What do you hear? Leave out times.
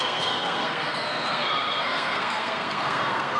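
Indoor volleyball play in a large, echoing hall: ball contacts and bounces on the court and sneakers squeaking on the sport-court floor over a steady din of crowd voices.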